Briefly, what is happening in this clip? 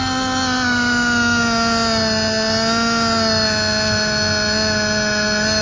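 Whine of the electric motor driving a radio-controlled model Liebherr 922 excavator as it works its boom and bucket.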